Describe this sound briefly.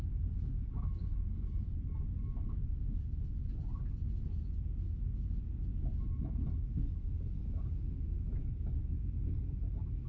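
Passenger train running along the track, heard from inside the carriage as a steady low rumble.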